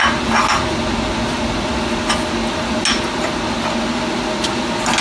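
A few light metallic clinks as angle-cut pieces of square metal tubing are handled and set against a steel clamp fixture on a welding table: four separate short clicks over a steady low hum.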